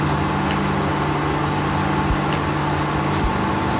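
Portable induction cooktop running under an empty frying pan: a steady hum from its cooling fan and coil, with a few faint ticks.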